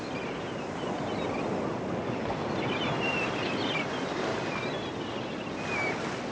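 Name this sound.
ocean waves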